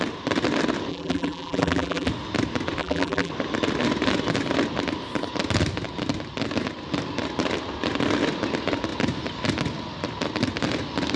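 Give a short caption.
Fireworks display: an unbroken barrage of shell bursts, bang after bang in quick succession, with no pause.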